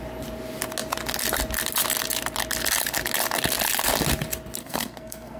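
Crinkling and tearing of a foil trading-card pack wrapper as it is ripped open and the cards are slid out. The crackle starts about half a second in, is loudest in the middle and stops shortly before the end. A faint steady hum runs underneath.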